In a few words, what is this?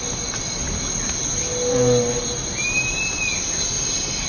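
crickets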